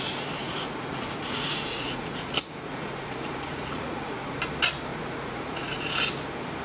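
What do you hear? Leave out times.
Hand glass cutter scoring a sheet of textured stained glass along a steel ruler.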